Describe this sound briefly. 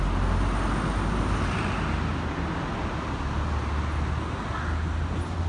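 Road traffic: motor vehicles passing steadily with a low rumble that swells and eases as they go by.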